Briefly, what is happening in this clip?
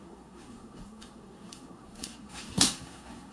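Golden retriever puppies lapping water from a plastic kiddie pool: quick small wet clicks over a low hum.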